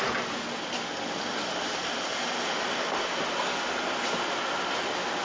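Moscow Metro 81-717.6/714.6 train running, heard from inside the car: a steady rumble of wheels and motors with a few sharp knocks from the track and car body.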